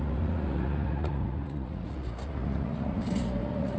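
A vehicle engine running close by: a steady low hum that fades about two seconds in, with a higher tone coming up near the end. Over it come a few light clicks and rustles of metal parts and packing being handled.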